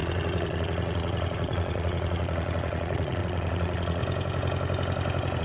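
Old farm tractor's engine running steadily, heard up close.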